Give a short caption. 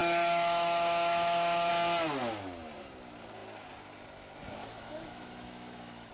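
O.S. Max .75 two-stroke glow engine of an RC model plane, held on the ground, idling.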